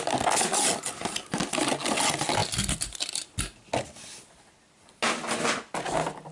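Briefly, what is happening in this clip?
A Hot Wheels blister card being torn open by hand: cardboard tearing and the plastic blister crinkling in bursts.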